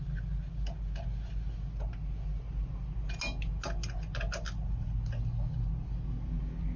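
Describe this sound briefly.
Scattered light clicks and small metallic taps of hands and a socket driver working on a generator's alternator wiring, fitting the AVR's earth wire to the alternator frame.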